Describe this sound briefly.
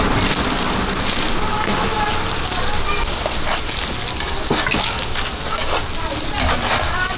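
Sweet pumpkin hotteok frying in oil on a flat griddle, sizzling steadily.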